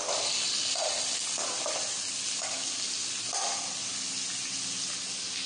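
Chopped onions sizzling in hot oil in a metal kadai, with a metal spatula scraping across the pan every second or so as they are stirred. The sound cuts off abruptly just before the end.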